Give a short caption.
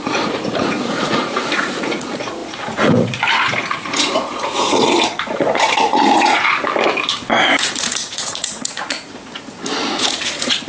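Close-miked eating sounds: biting into and chewing a sauced fried chicken drumstick, with wet, smacking mouth noises and irregular crackles.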